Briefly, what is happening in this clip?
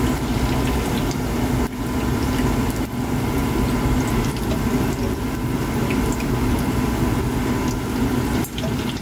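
Hot oil sizzling steadily as churro-dough-wrapped hot dogs on skewers deep-fry in a pan, with scattered small crackles.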